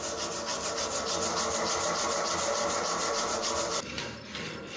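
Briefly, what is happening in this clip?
Abrasive paper being rubbed by hand over the flat metal blade of an old rusty hand tool clamped in a vise, sanding off rust.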